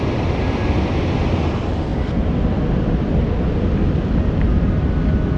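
Steady rush of river rapids and cascading water, an even roar with no breaks.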